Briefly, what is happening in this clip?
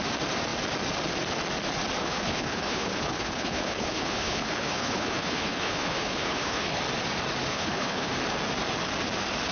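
Creek in flood after torrential rain.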